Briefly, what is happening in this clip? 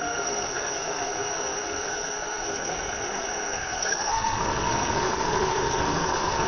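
Rear hub motor of a chopper e-bike spinning its free wheel up to high speed.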